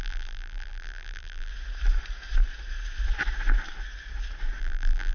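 Footsteps crunching through dry leaf litter with a few sharp knocks about two and a half and three and a half seconds in and near the end, over a steady low rumble of handling and wind noise on a body-worn action camera.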